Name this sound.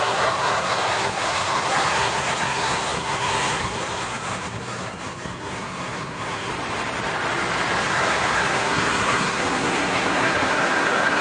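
train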